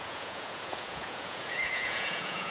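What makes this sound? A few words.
horse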